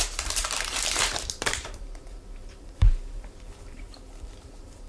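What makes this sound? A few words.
card pack wrapper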